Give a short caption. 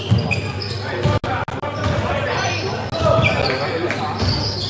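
A basketball being dribbled on a hardwood court, repeated sharp bounces echoing in a large gym, with players' voices calling out and a steady low hum underneath.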